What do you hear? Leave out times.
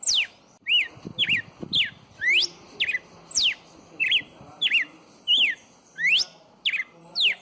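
Red-cowled cardinal singing: a few scattered chirps.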